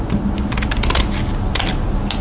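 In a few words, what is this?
plastic sachet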